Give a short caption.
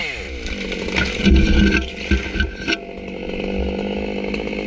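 Stihl MS 461 two-stroke chainsaw, ported with a reshaped combustion chamber, cutting at full throttle, its pitch wavering under load.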